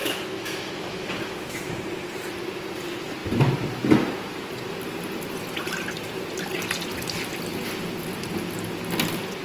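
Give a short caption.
Water dripping and sloshing as soaked rice noodles are lifted out of a stainless steel pot of water.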